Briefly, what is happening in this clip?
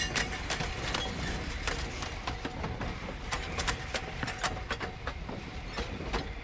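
Narrow-gauge steam train rolling along with a steady rumble. Its wheels clatter over the rail joints with many sharp clicks and knocks.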